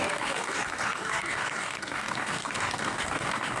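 An outdoor audience applauding, with a few voices calling out over the clapping.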